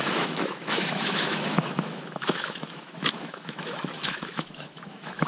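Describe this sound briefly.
Water sloshing and splashing in uneven swells, with irregular sharp knocks and clicks.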